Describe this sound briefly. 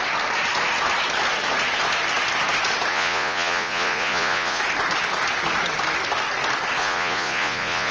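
Audience applauding, loud and continuous.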